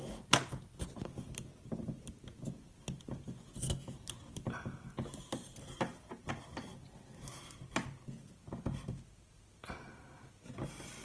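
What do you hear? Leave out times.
Hands handling a small plastic RC car chassis and its battery lead: irregular clicks, taps and rustling.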